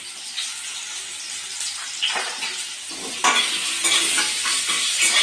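Potatoes frying in hot oil in a wok, with a steady sizzle. From about halfway through, a metal spatula stirs them and knocks and scrapes against the pan, giving sharp clinks that are the loudest sounds.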